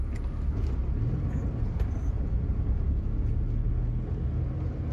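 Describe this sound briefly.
A car driving, its engine and tyre noise heard from inside the cabin as a steady low rumble.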